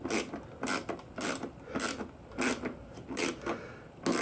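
Small Torx bit ratchet clicking in seven short bursts, a little under a second apart, as it is worked back and forth to tighten a small screw.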